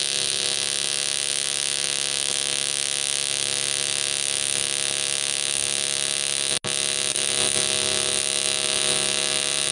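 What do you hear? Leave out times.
AC TIG welding arc on aluminium pipe, a steady electrical buzz.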